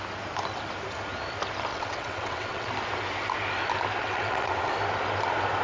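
Boeing 747-400 freighter's jet engines running at taxi power, a steady whine and rumble that grows gradually louder as the aircraft rolls onto the runway. Near the end a steady higher tone joins as the engines begin to spool up for takeoff.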